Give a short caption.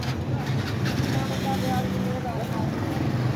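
Street traffic: motorcycle and auto-rickshaw engines running close by in a steady low rumble, with voices of passers-by in the background.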